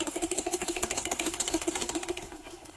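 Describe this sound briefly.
Very old vertical steam toy engine with a brass boiler running under steam, its rapid regular exhaust beats and rattle quickening until they blur into a continuous fast run.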